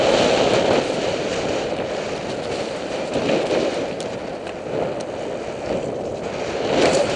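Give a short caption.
Mountain bike ride noise heard from a helmet camera: tyres on a rough dirt trail, the bike rattling, and wind on the microphone.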